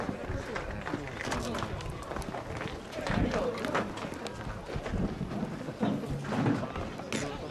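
Players' shouts and calls across a baseball field during fielding practice, with sharp knocks of a rubber ball being caught and thrown. Near the end comes the loudest crack, a fungo bat hitting the ball.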